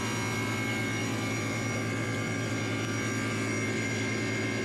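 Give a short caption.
A 1994 Goodman 5-ton heat pump's outdoor unit running.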